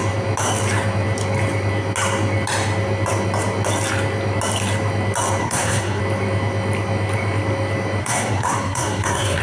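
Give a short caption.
Stainless steel mixing bowl clinking and tapping as shrimp are tossed in marinade.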